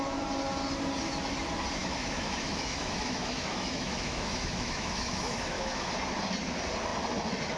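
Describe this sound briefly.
Secunderabad Rajdhani Express passing at full speed: the locomotive's horn sounds in about four long blasts.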